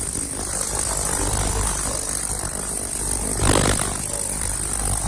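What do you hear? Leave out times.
Ultrasonic cleaner running: a steady hum with a harsh high hiss, the ultrasonic interfering with the audio recording.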